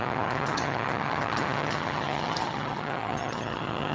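Steady rain falling on a wet station platform and track, with many sharp ticks of drops splashing close by that thin out near the end.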